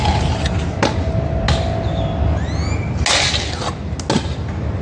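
Stunt scooter clacking against a concrete ledge during tricks: about five sharp knocks of wheels and deck on concrete, the loudest a little past the middle, one followed by a brief metallic ring.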